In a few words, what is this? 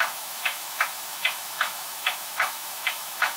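clock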